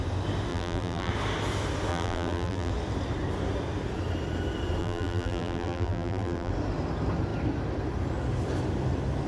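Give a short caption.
Steady low rumble of vehicle engines and traffic, unbroken throughout.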